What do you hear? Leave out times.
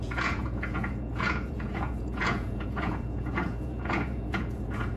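Wrench working the stern drive's mounting nuts.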